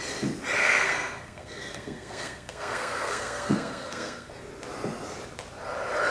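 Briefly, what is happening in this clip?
Heavy breathing of a person winded by a high-intensity interval.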